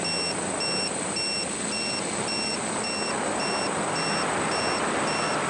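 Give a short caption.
A remote-controlled aircraft in flight, heard from its onboard camera: the motors and propellers make a steady whir with a constant high whine.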